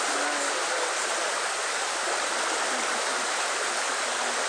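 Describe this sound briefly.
Steady rushing noise of the kind made by flowing water, even and unchanging throughout.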